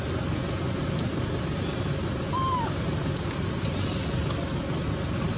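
Outdoor ambience: a steady low rumble, with one short arched call about two and a half seconds in and a few faint high chirps and clicks.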